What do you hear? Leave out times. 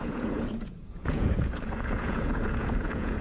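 Mountain bike riding fast down dirt singletrack: tyres rolling and crunching over dirt and gravel, the bike rattling, and wind rushing over the microphone. The noise drops out briefly a few times.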